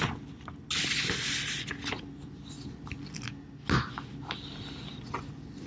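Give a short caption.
Irregular rustling and crinkling noises in several bursts.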